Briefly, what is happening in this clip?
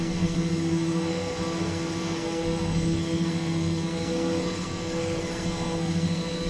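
Soap extruder (plodder) running with a steady machine hum as it pushes out a continuous bar of soap.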